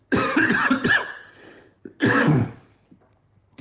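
A person coughing: a run of hard coughs lasting about a second, then another cough about two seconds in.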